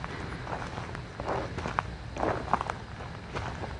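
Footsteps crunching through dry leaf litter and sticks, with irregular crackling and a few sharper twig snaps around two to three seconds in.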